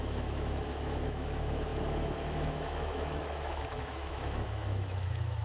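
Vehicle engine running steadily as it travels along a road, with a deep low hum that grows louder about four and a half seconds in.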